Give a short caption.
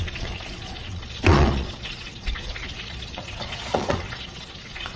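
Food frying in a stainless pan on the stove, a steady sizzle.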